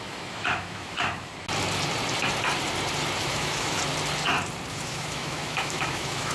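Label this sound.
carving chisel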